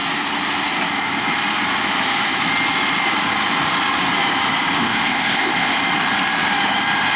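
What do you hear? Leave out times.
A John Deere 6250R tractor's six-cylinder diesel engine runs under load, pulling a Case IH LB436 HD large square baler working through straw, with a steady mechanical whine.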